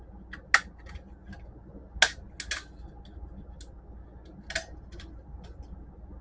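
A flat-blade screwdriver prying at the black plastic cartridge-carriage part of an HP Photosmart C4480 printer, giving a handful of sharp plastic clicks and snaps, the loudest about two seconds in and a double one just after.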